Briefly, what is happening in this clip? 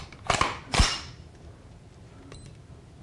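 Remington AR-style rifle's trigger being drawn with a trigger-pull gauge: a few small mechanical clicks.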